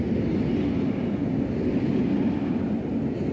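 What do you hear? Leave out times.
Freight wagons of a long mixed freight train rolling past.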